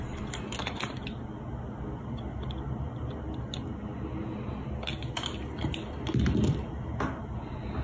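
Handling noise from hard jointed swimbait lures: scattered light clicks and taps, with one louder, duller knock about six seconds in.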